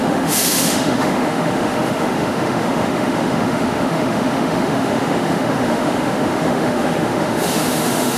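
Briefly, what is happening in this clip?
Diesel locomotives 202 and 307 running steadily.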